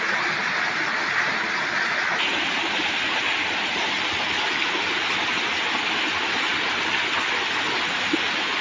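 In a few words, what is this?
waterfall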